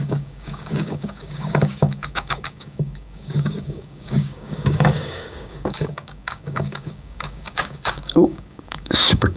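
Handling noise from a plastic head torch being turned over on a bench: scattered small clicks, taps and brief rustles of the housing and headband. Several sharper clicks come near the end as a small screwdriver is fitted to a screw in the lamp head.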